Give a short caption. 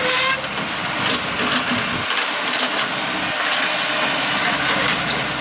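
Caterpillar 312 hydraulic excavator's diesel engine running steadily under working load as the machine swings and moves its bucket, with scattered short knocks.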